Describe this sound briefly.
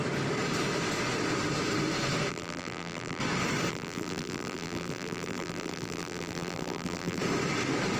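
Passenger coaches of two trains pulling out on the tracks either side of the platform, their wheels running on the rails in a loud, steady noise.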